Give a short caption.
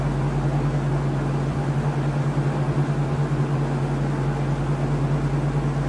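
Steady drone of a helicopter heard from on board: an even rushing noise over a strong, unchanging low hum.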